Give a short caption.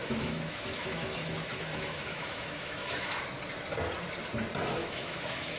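Creamy sauce bubbling in a lidded pot on the stove, a steady low hiss, with irregular clatters and knocks of pots and utensils.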